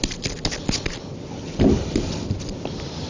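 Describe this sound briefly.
Light clicks and knocks of bowls and dough being handled on a kitchen counter, coming irregularly.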